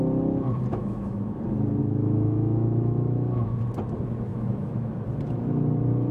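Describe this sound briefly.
Ford Focus RS Mk3's turbocharged 2.3-litre four-cylinder with a custom exhaust, accelerating hard and heard from inside the cabin. The pitch climbs through each gear and falls back at each of about four upshifts, with brief sharp cracks at the shifts.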